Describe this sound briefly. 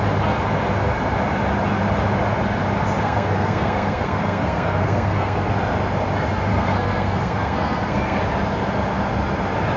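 Kawasaki C151 MRT train running between stations, heard from inside the car: a steady rumble of wheels and running gear, with a low hum that fades in and out.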